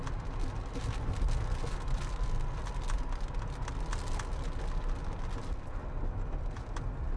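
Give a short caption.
Storm wind and rain heard from inside a vehicle: a deep steady rumble of wind buffeting the car.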